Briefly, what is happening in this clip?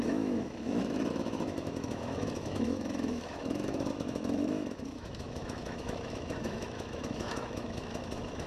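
KTM enduro motorcycle engine revving up and down as the throttle opens and closes over rough rocky trail.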